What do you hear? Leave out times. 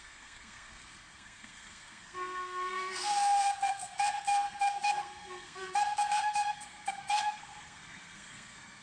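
Steam locomotive standing in steam: a steady hiss.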